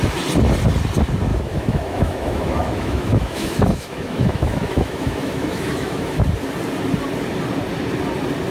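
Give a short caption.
Steam trains running side by side, with steady rolling noise and wheel clatter on the rails.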